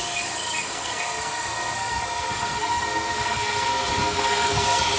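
JR East EV-E301 battery-electric train pulling away, its Mitsubishi IGBT VVVF inverter giving a whine of several tones that rise slightly in pitch as it speeds up. Low wheel rumble underneath, growing louder.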